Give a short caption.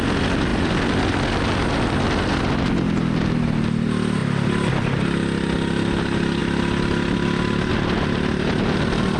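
Rental go-kart engine heard from the driver's seat at speed.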